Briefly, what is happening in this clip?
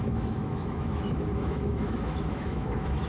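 Singapore MRT train running steadily along the track, heard from inside the carriage: an even rumble of wheels and running gear with a faint steady hum.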